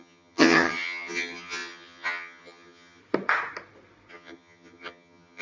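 Kitchen things being handled: a string of separate knocks, clinks and clatters of pots, lids and utensils, the loudest about half a second in.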